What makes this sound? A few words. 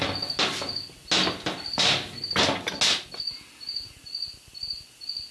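winch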